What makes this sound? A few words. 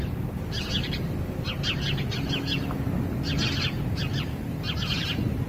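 birds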